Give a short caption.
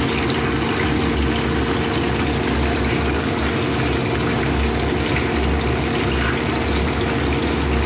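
Whole fish frying in shallow oil in a pan, the oil bubbling and sizzling steadily, with a steady low hum underneath.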